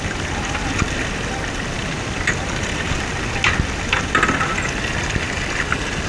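Steady hum of the boat and water, with a handful of short sharp knocks and clicks as the gaff and a landed yellowfin tuna are handled on deck; the loudest knock comes a little past halfway.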